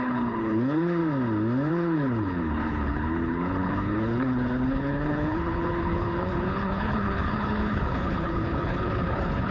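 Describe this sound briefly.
Class 10 off-road race car's engine heard from inside the cockpit, running hard, its pitch rising and falling as the driver works the throttle and gears.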